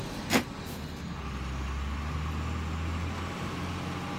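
Vehicle engine running, heard from inside the cab as a low drone that grows louder from about one and a half seconds in and eases off near three and a half seconds. There is a single sharp knock about half a second in.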